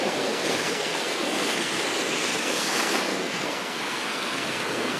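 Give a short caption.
Ocean surf washing through the shallows, with wind buffeting the microphone; the wash swells louder a few times.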